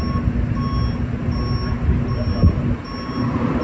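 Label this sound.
backup alarm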